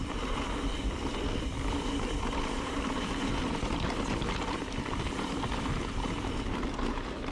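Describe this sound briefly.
Mountain bike rolling fast down dry dirt singletrack.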